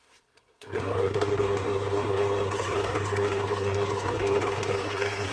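Bench drill press starting suddenly about half a second in and running steadily with a strong low hum, an 8 mm bit drilling through the steel core of a microwave oven transformer.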